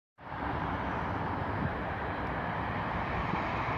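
Steady noise of road traffic on a highway, starting suddenly about half a second in.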